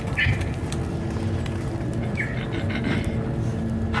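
Outdoor background noise with a steady low hum, a soft thump about half a second in, and two short high chirps, the first with the thump and the second past the middle.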